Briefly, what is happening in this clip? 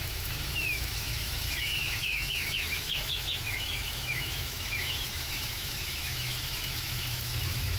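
Quail chirping.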